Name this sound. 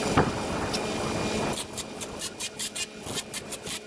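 hand tool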